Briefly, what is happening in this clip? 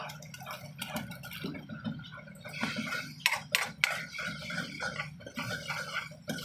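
Steel ladle scraping and clinking against a large metal kadhai as sliced onions and tomatoes are stirred in hot oil: irregular clicks and scrapes.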